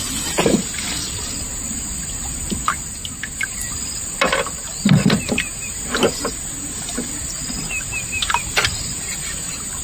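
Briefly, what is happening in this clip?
Steady high-pitched drone of insects, with scattered sharp clicks and knocks throughout.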